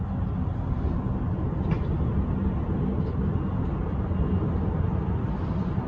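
Steady low rumble inside a moving cable car gondola as it travels along its haul rope, with a faint high tick now and then.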